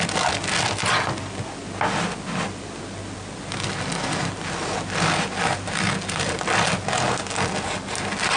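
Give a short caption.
Bread knife sawing back and forth through a crisp-crusted loaf of bread on a wooden cutting board: rasping strokes in two runs, with a quieter stretch between them.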